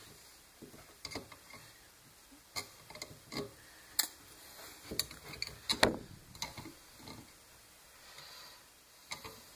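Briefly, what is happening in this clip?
Irregular knocks, clicks and scrapes of small parts and tools being handled on a wooden workbench.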